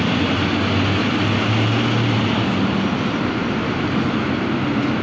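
Steady low rumble of outdoor background noise, with a low hum that swells briefly about one and a half seconds in.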